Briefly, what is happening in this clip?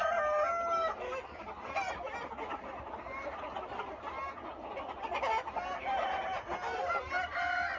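A large flock of hens and roosters clucking and calling over one another without a break, with roosters crowing.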